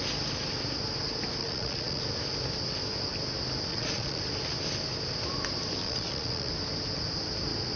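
Insects buzzing in a steady, unbroken high drone, with a few faint clicks.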